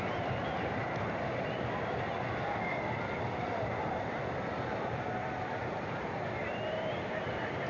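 Ballpark crowd murmuring steadily, with a few faint distant shouts rising above the hum.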